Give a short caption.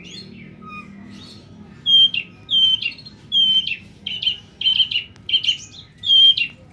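A caged half-black-headed long-tailed shrike calling.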